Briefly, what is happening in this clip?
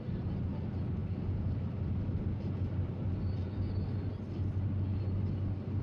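Steady low drone of a car's engine and tyres heard from inside the cabin while driving on the open road.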